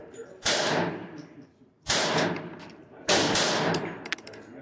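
A GSG .22 rimfire pistol fired four times, single shots about a second to a second and a half apart, each crack trailing off in echo under the range roof.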